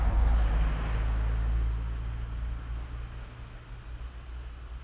refrath, in der auen, bahnübergang, schranke
morgens am bahnübergang, das herunterlassen der schranken, vorbeifahrt strassenbahn, hochgehen der schranken, anfahrt des strassenverkehrs
soundmap nrw - social ambiences - sound in public spaces - in & outdoor nearfield recordings